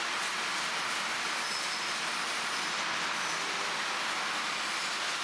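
Steady, loud hiss from a running Al-Al blister packing machine, even throughout with no press strokes or rhythm.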